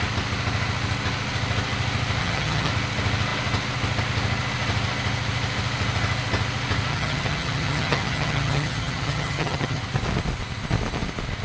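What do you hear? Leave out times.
Vertical band sawmill running steadily, its blade cutting through a teak log: a continuous low machine hum with a high hiss over it.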